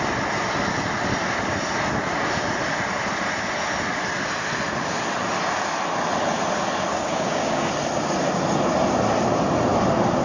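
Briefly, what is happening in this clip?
Twin jet engines of a Boeing 737 running at taxi thrust, a steady whine over a rumble.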